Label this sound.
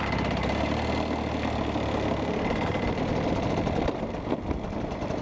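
kart engine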